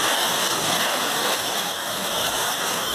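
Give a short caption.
Dime-size hail falling with rain, pelting a wooden deck and leafy shrubs: a steady, dense hiss of countless small impacts.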